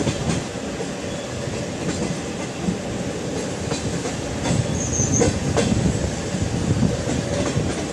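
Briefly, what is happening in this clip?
Diesel locomotive horn sounding a chord of several notes.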